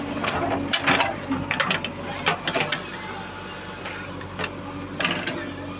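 JCB 3DX backhoe loader digging: repeated metallic clanks and rattles from the backhoe arm and bucket linkage working in the soil, in clusters in the first half and again near the end, over the steady hum of its diesel engine.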